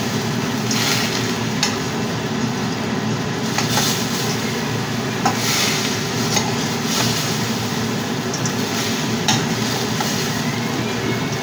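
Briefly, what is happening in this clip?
Chow mein noodles sizzling in a stainless steel frying pan while being stirred and tossed, with the utensil clicking and scraping against the pan now and then.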